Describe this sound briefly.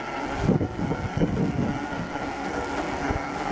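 A 1971 Sachs Görike moped converted to a 1 kW electric motor, riding along with a steady high whine from its electric drive.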